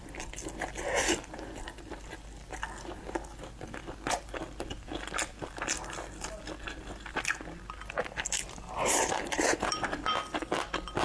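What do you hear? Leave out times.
Close-miked eating sounds: a person chewing and biting mouthfuls of rice in irregular bursts, with sharp clicks of chopsticks against a ceramic bowl.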